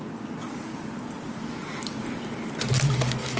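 Bottle of black cherry sparkling water being handled and opened: low room tone at first, then a short cluster of clicks and crackles about three seconds in.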